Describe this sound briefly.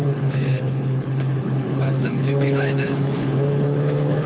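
Modified VW Caddy's swapped-in Audi S3 TFSI turbocharged four-cylinder, heard from inside the cabin under hard track driving.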